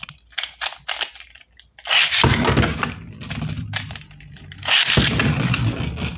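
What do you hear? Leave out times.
Beyblade spinning tops launched into a plastic stadium.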